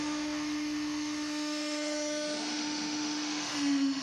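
ATC CNC router running with a steady motor whine over a noisy hum. Near the end the whine starts to fall in pitch as the machine winds down.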